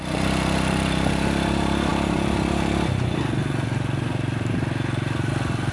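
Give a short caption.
Motorcycle engine running steadily while riding, heard from on the bike.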